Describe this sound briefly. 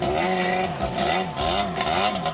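Two-stroke engine of a Kawasaki stand-up jet ski running under way.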